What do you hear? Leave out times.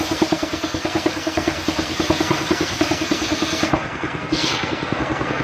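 Single-cylinder diesel engine running steadily under load, driving a circular saw blade that cuts through coconut-palm timber with a continuous harsh hiss.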